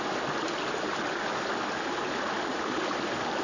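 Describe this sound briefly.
Shallow rocky stream flowing, a steady rush of water over stones.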